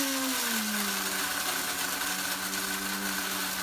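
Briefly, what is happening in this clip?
Novital Davide 4V electric grain mill starting up.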